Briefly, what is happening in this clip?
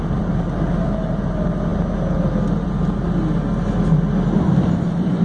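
Inside a MAN Lion's City Hybrid city bus on the move: a steady rumble of drive and road noise, with a whine from the hybrid drive gliding down in pitch as the bus slows.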